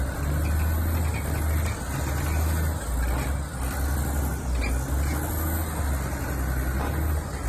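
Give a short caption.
Caterpillar D7R bulldozer's diesel engine running at idle, a steady low rumble, with wind buffeting the microphone in uneven gusts.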